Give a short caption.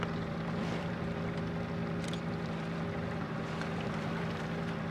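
A boat engine running steadily at idle, an even low hum.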